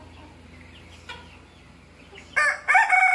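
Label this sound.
rooster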